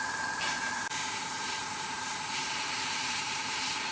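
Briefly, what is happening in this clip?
Airbrush spraying paint with a steady hiss over the whine of its small air compressor running.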